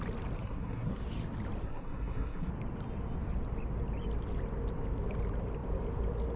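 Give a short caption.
A cast net landing on shallow river water.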